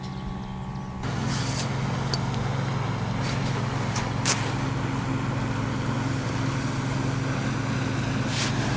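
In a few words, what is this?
outboard motor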